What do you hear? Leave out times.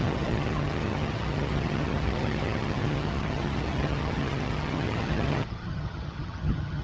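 Fast-flowing river rushing over rapids, a steady full hiss of water.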